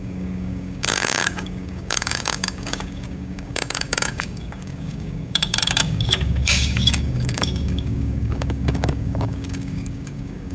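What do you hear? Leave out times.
Plastic wiring connector being handled and pushed together, as a ServoBuddy plug is fitted into a BMW S1000RR's exhaust-valve servo plug: scattered clicks and short rustling bursts of fingers, wires and plastic, including the snap of the plug latching home.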